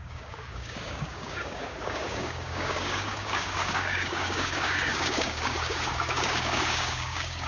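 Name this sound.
duck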